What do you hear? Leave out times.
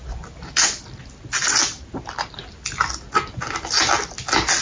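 A person eating close to the microphone: chewing and biting food.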